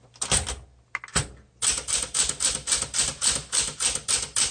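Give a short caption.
Typing on a 1969 Smith Corona Classic 12 manual typewriter.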